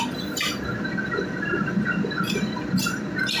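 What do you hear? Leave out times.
Snails cooking in sauce in a wok, sizzling and bubbling steadily.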